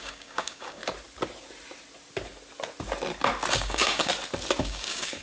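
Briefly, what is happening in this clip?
Trading card packs and their wrappers being handled.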